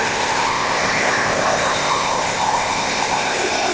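Waytrain UE-460DSA band saw machine running: a steady mechanical noise with a faint whine that drifts slowly up and down in pitch.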